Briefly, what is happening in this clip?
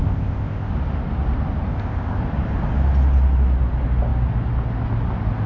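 Street traffic on a downtown city boulevard: motor vehicles passing, a steady low rumble with a haze of road noise.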